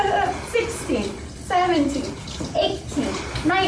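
A woman's voice counting aloud, one drawn-out number roughly every second.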